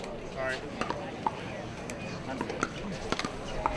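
Low chatter of spectators and players between points, with a few sharp taps scattered through.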